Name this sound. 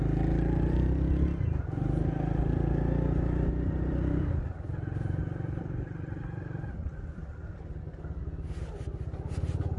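motorcycle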